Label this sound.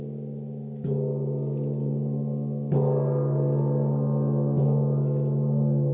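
gong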